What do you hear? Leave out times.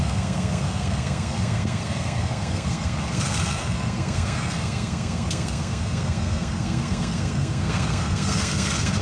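A freight train rumbling slowly past: the Chichibu Railway Deki 100 electric locomotive No. 102 hauling loaded limestone hopper wagons, wheels rolling on the rails.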